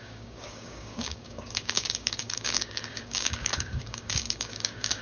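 A small packet of shaping compound (modelling clay) crinkling and rustling in the hands as it is opened, in many short, irregular crackles starting about half a second in.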